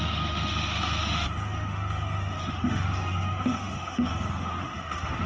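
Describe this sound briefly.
Swaraj 744 FE tractor's three-cylinder diesel engine running steadily in the mud.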